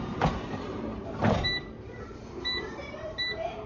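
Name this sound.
air fryer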